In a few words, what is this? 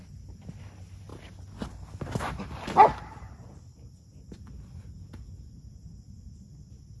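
footsteps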